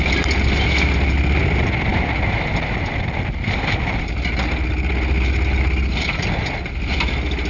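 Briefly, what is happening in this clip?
Off-road trophy truck driving fast over a dirt road, heard from inside the cab: the engine's steady low rumble mixed with road and wind noise. Sharp knocks and rattles come from the body and suspension over the rough surface.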